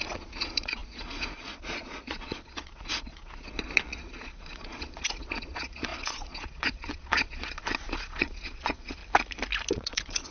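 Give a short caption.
A person chewing and biting into a crumb-coated sausage bread close to the microphone: a steady run of small sharp clicks and crackles from the mouth and the crusty coating.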